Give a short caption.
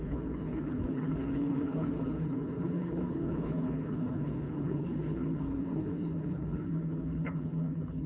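A 410 sprint car's methanol V8 heard from the onboard camera at racing speed.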